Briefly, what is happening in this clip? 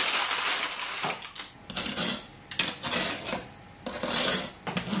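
Kitchen handling sounds.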